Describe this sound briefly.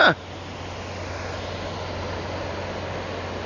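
Steady rushing of a ship's wake surging up onto a sandy shore.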